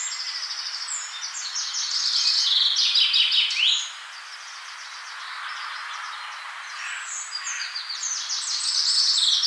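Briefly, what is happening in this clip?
Small songbirds singing.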